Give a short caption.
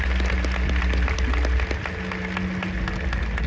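Stadium crowd applauding: a patter of many claps.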